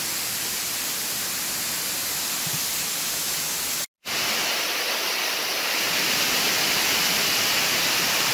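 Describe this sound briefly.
Waterfall swollen by heavy rain pouring into a mine entrance: a steady rush of water.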